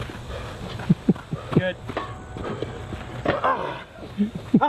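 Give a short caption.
A man grunting and gasping hard with every breath while pushing a loaded Prowler push sled flat out.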